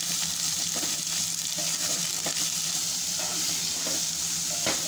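Shredded vegetables sizzling in hot oil in a non-stick pan on a high flame, stirred and tossed with a spatula: a steady frying hiss with a couple of faint spatula scrapes on the pan.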